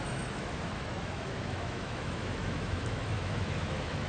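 Steady rain falling on a city street, an even hiss with a low rumble of road traffic beneath it.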